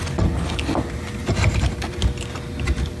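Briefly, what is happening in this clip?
A flathead screwdriver prying and scraping between a rubber radiator hose and the thermostat housing, with irregular clicks and knocks.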